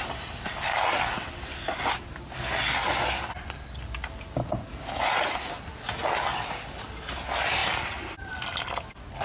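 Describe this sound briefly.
A hand mixing wheat-flour fritter batter with chopped tomato and onion in a plastic bowl.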